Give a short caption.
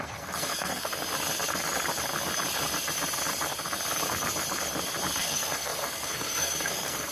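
Pieces of pangasius fish cooking in a pan of boiling, foaming liquid: a steady hiss thick with fine bubbling crackle.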